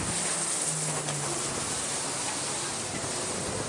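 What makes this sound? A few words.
turboprop aircraft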